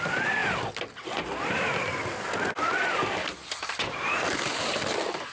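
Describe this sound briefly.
Skateboard riding a mini ramp: wheels rolling with a steady rumble, a wavering scrape as the trucks grind the coping, and several sharp clacks of the board striking the ramp.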